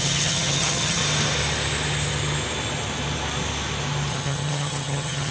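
SA136 diesel railcar pulling away from the station: its diesel engine hums steadily under wheel and rail noise, slowly fading as the train leaves.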